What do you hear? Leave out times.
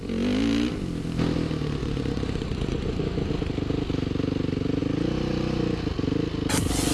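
Dirt bike engine running hard under throttle, its pitch rising and falling as the rider opens and closes the throttle. It drops off and climbs again several times.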